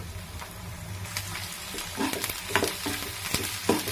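Sliced onions and garlic sizzling in hot oil in a black kadai, the hiss growing louder about a second in. From about two seconds in, a wooden spatula scrapes and knocks irregularly against the pan as they are stirred.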